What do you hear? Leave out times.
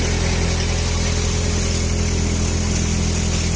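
A tractor engine drives a three-fan multicrop thresher, running steadily with a low hum and an even rushing noise from the threshing drum and fans.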